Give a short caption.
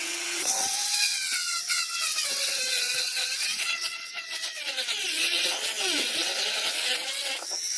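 Handheld electric rotary tool whining up to speed.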